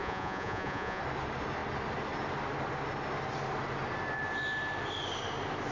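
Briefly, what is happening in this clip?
JR Shikoku 2700 series diesel multiple unit pulling into the platform and coming to a stand, its diesel engines running steadily under the rumble of the train.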